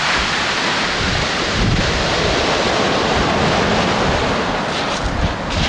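Waves breaking and washing over a shingle beach, with wind buffeting the microphone. A few short, sharp noises come in near the end.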